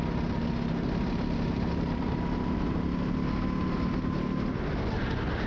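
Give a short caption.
Racing kart's Honda four-stroke engine running hard, heard from an onboard camera on the kart, its note shifting in pitch as the kart speeds up and slows.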